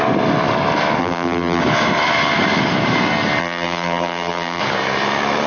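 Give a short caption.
A paramotor's backpack engine and propeller running overhead with a steady buzzing note.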